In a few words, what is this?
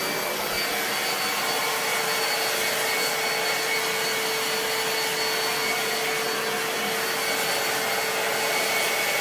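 hair dryer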